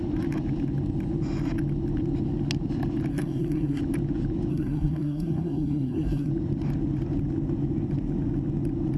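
Airliner cabin noise in flight: the steady low rumble of the jet engines and airflow, with a few faint ticks over it.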